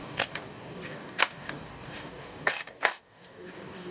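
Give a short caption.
Irregular sharp clicks and knocks, about ten of them, as a Makita 18V cordless hammer drill is handled without its motor running.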